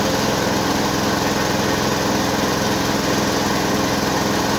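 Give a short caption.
Mini rice mill running steadily under load, a loud, even mechanical whirring as it husks paddy and pours milled rice from its spout.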